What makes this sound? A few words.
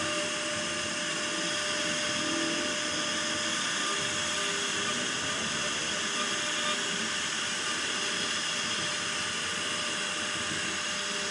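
power tool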